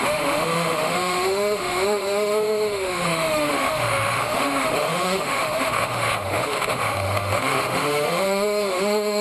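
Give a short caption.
Yamaha YZ125 two-stroke dirt bike engine being ridden. The revs climb and fall again and again with the throttle, dropping right down to a low idle a few times.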